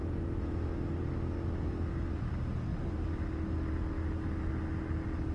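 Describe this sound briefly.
Royal Enfield 650 parallel-twin motorcycle engine running at a steady highway cruise, its note holding one pitch.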